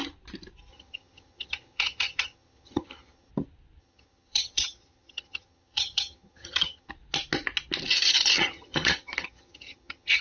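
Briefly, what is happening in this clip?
Hook-and-loop (velcro) pads on toy plastic play-food halves being ripped apart and pressed back together, over and over: short scratchy ripping bursts with gaps between, mixed with light clicks and knocks of the plastic pieces.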